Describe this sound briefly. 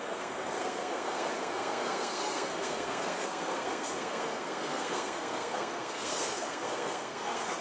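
Tokyo Metro Marunouchi Line train crossing an open-air bridge, with steady wheel-on-rail noise and sharp high-pitched clicks and squeals from its wheels.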